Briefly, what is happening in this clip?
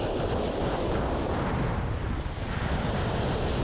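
Sea waves breaking and washing over a rocky shore, with two loud surges of surf, and wind buffeting the microphone with a steady low rumble.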